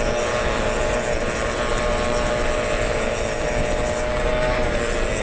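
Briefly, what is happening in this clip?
Yamaha RX King two-stroke single-cylinder motorcycle engine running steadily at cruising speed, heard from the rider's seat with wind rumbling on the microphone.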